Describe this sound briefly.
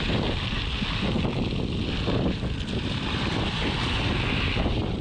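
Wind rushing over the camera's microphone as a Giant Talon hardtail mountain bike rolls along dirt and gravel singletrack, its tyres crunching and the bike giving the odd click over bumps.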